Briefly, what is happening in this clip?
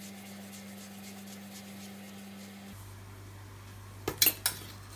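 Low steady hum with faint rustling ticks as wool yarn is wound around fingers.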